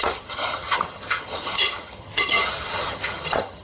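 White plastic rice paddle stirring freshly cooked rice in a rice cooker's metal inner pot: a run of irregular scrapes and sharp knocks of the paddle against the pot.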